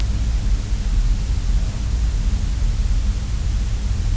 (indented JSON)
{
  "title": "Calea Victoriei, București 010082 romania - yan sleeping",
  "date": "2022-07-02 02:22:00",
  "description": "hotel.\n5 minutes after sleep.\n2 x dpa 6060 mics.",
  "latitude": "44.44",
  "longitude": "26.10",
  "altitude": "89",
  "timezone": "Europe/Bucharest"
}